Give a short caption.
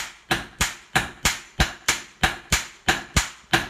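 Sledgehammer blows on a red-hot steel knife blade resting on a small anvil, hand forging a gyuto.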